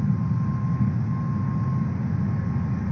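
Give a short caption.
Airbus A350's Rolls-Royce Trent XWB jet engines on final approach.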